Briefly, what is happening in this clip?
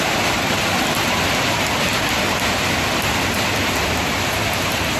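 Steady rain falling on wet paving and potted plants, an even unbroken hiss.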